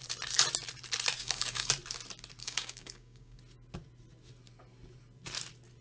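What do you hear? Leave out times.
Foil trading-card pack wrappers being torn open and crinkled by hand, in repeated bursts of rustling with a few sharp clicks, over a low steady hum.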